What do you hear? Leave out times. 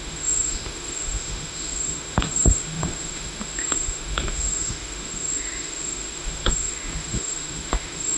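An insect sings a high, evenly pulsing chirp that runs on steadily, with faint low background noise.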